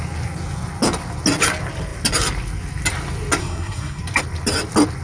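Metal spoon stirring vegetables and pork in a wok, scraping and clicking irregularly against the pan.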